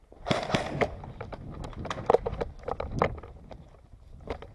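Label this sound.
airsoft gun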